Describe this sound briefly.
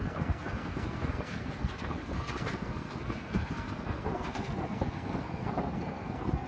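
Passenger train running along the track: steady rumble with irregular clatter of wheels on rails, and wind buffeting the microphone.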